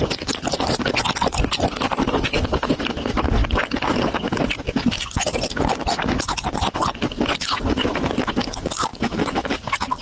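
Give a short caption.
Close-miked chewing: continuous wet, crackly crunching and mouth sounds of someone eating a mouthful of food, with many small clicks.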